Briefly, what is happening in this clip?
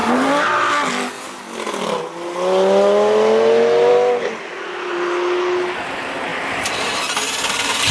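Sports car engines accelerating hard away from a junction, one car after another: the engine note climbs in pitch through each gear and drops at each upshift.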